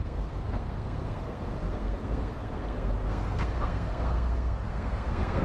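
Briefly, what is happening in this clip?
Steady, loud road and traffic noise with a low rumble, heard while riding a bicycle.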